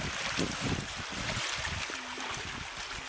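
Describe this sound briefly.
Wind buffeting the microphone in gusts over a steady rush of water flowing through a dam's spillway.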